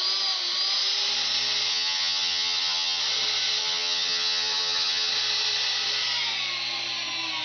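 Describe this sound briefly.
Electric motor of an HDPE butt-fusion machine, most likely the facing tool planing the pipe ends, running continuously with a loud whine.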